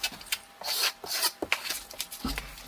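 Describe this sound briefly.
Notched trowel scraping tile adhesive onto a wall and combing it into ridges: repeated, uneven scraping strokes.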